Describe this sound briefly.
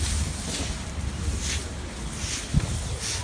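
A small dog making short scattered sounds as it runs about in long grass, over a steady low wind rumble on the microphone.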